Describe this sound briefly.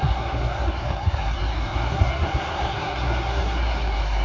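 New Holland TT4.75 tractor's diesel engine working under load while pulling a plough through the soil.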